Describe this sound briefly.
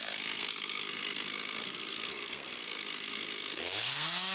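Stihl two-stroke chainsaw at full throttle cutting into the base of a tree trunk, its engine pitch dipping and recovering as the chain loads up in the wood.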